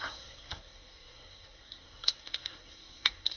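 Light, scattered clicks and scratches of a craft knife's blade tip nicking and gouging the planks of a 00 gauge model plank wagon, with a quick cluster of louder clicks near the end.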